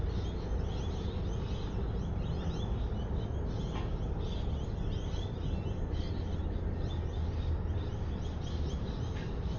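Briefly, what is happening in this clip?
Outdoor ambience from high above suburbs: a steady low background rumble with faint, busy chirping of small birds throughout.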